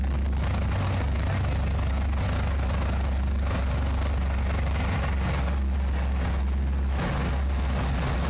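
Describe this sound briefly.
Steady road noise from inside a vehicle driving at motorway speed through a road tunnel: a loud, constant low rumble of engine and tyres with a hiss of tyres on the road.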